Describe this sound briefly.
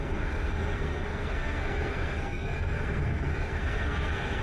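Steady wind rush and low rumble on the camera's microphone as a paraglider flies.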